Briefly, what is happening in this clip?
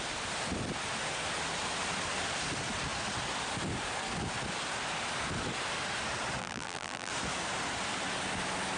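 Steady rain falling on an umbrella held overhead, mixed with the hiss of car tyres on a wet multi-lane road; the rain is getting heavier.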